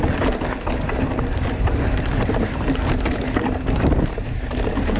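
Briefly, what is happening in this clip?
Mountain bike ridden fast over rough, rocky singletrack, heard from an onboard action camera: steady wind noise on the microphone over constant rattling and knocking of the tyres and bike on the rocks.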